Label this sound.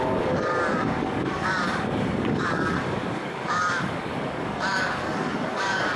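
crow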